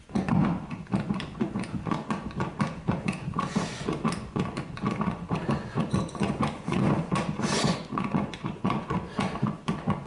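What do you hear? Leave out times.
Light switch being screwed into its wall box with a hand screwdriver. After a short pause comes a long run of quick small clicks and scrapes from the mounting screw and the metal yoke, with a few louder knocks.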